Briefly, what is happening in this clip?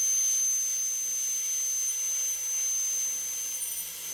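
High-speed dental handpiece running with a steady high-pitched whine and airy hiss, used to finish and polish a class IV front-tooth restoration.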